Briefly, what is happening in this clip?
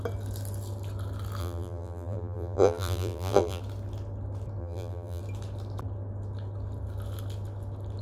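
Metal forks and spoons clinking and scraping against ceramic plates while noodles are eaten, in scattered short clinks, with a steady low hum underneath.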